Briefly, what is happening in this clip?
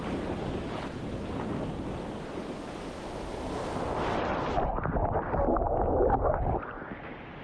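Surf breaking and washing over the shallows in a continuous rush, with wind buffeting the microphone.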